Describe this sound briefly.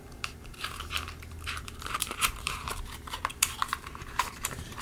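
Hands handling and working small parts of a cardboard pop-up diorama kit: faint, irregular rustles, crinkles and small clicks.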